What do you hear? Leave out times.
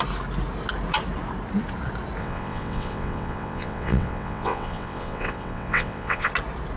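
Small clicks, taps and rustles of someone eating: sipping and swallowing from an aluminium drink can and handling a paper food box.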